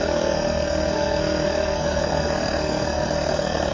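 Portable air compressor running steadily, with a constant whine, pressurising the air chamber of a pneumatic antenna launcher to about 25 psi.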